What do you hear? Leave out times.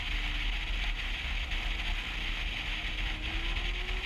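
Motorcycle riding at a steady cruise, heard from a helmet-mounted camera: loud, steady wind rush and rumble over the microphone, with the engine's note faintly underneath.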